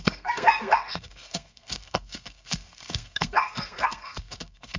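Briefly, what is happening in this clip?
Animal calls in two parts.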